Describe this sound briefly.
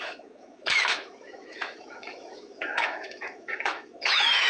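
Cordless impact wrench spinning up in short runs.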